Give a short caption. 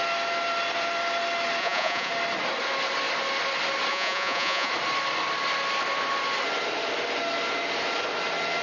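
HEMSAW DC8080 bandsaw blade cutting through a pickup truck's steel body.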